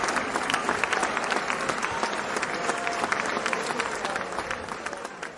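Crowd applauding and clapping steadily. Near the end it fades out to a moment of silence, then starts again abruptly.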